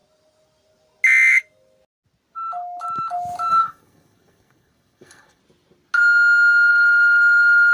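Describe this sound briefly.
Emergency alert tones.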